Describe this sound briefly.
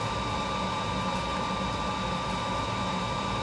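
Steady whirring fan noise, unchanging throughout, with a faint constant high tone over it.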